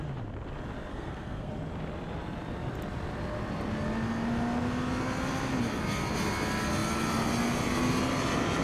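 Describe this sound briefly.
2023 Honda CBR650R's inline-four engine, heard from the rider's seat over wind noise.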